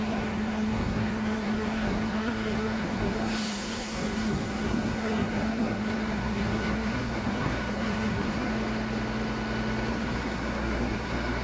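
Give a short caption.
Truck engine running steadily with a constant hum.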